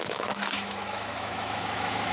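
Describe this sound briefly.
A car tyre rolling over small plastic toys and crushing them, with repeated sharp cracking and crunching over the steady low hum of the car's idling engine.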